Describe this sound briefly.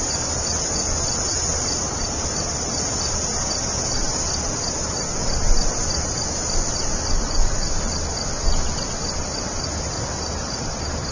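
Crickets chirping in a steady chorus, with an even pulsing trill and a few low thumps.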